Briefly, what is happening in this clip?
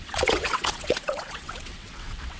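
Thick wet mud squelching and sloshing as a person shifts his body and pulls his legs out of a mud ditch. It comes in three bursts.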